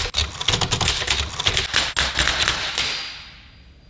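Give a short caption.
Typewriter keys clacking as typebars strike the paper in quick runs of typing.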